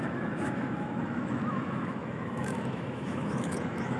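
A steady low rumble of wind buffeting the microphone high in the palm crown, with a few faint clicks from the pot and rope being handled.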